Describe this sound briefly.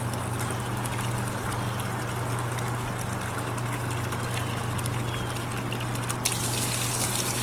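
Rainwater pumped from a boat pours from a hose into a plastic 5-gallon bucket, a steady splashing stream over a low steady hum.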